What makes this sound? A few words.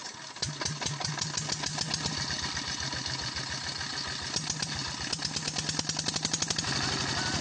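diesel engine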